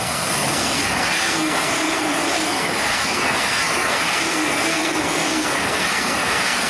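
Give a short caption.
JR East E531 series electric multiple unit passing at speed on wet track.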